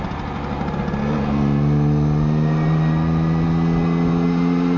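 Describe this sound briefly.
Vespa V50N's 50 cc two-stroke single-cylinder engine pulling the scooter along, its pitch rising steadily as it accelerates.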